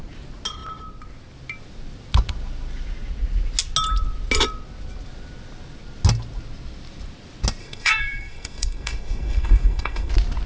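Metal cookware and utensils clinking: about eight sharp strikes, some ringing briefly, as potatoes and tools knock against a metal pot and a perforated tray. Near the end come duller low knocks as an iron rack is handled over the fire pit.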